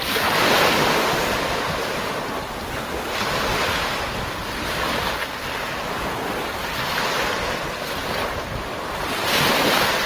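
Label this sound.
surf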